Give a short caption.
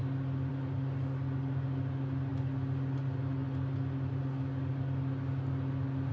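Steady electric fan hum of a kitchen cooking appliance running, with a low drone.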